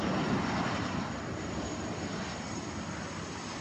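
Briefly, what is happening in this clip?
Boeing 737-800 airliner's CFM56 jet engines on final approach and landing.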